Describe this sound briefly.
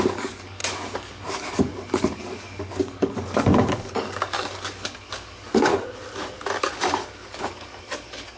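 A cardboard shipping box being opened by hand: packing tape peeled off, flaps folded back and cardboard packing handled, in irregular crackles and taps.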